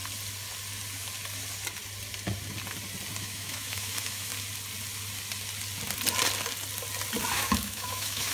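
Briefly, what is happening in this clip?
Minced beef and chopped vegetables sizzling in a nonstick pot while being stirred with a spatula, with a steady hiss and many small scrapes and taps of the spatula against the pan.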